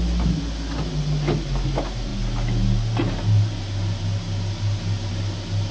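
Pipe organ's 16-foot pedal Bourdon, on a 1906 Peter Conacher tracker-action organ, played on its own: a few deep bass notes in turn, stepping downward, the last one held. A few light knocks can be heard under the notes.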